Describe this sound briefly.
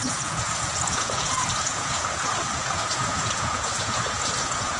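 Battered squid pieces deep-frying in a wok of hot oil.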